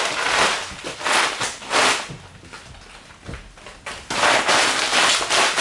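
The folded plastic sheeting of a car capsule storage bubble being unrolled across the floor, crackling and rustling in bursts, with a quieter lull about halfway through.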